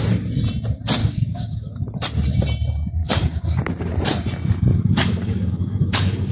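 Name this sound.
machete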